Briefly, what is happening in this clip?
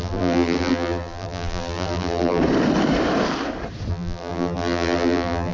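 Wind rushing over the microphone of a camera carried down a ski run on a snowboard.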